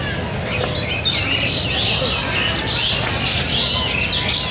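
Many small birds chirping at once in a dense, overlapping chatter that gets busier about a second in.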